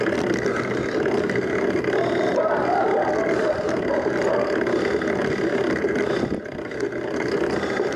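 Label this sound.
bicycle riding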